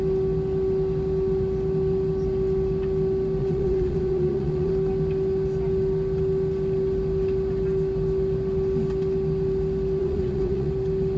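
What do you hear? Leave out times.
Steady cabin hum of a parked Airbus A320: an even rush of air and systems noise under a constant mid-pitched tone, with no change in pitch or level.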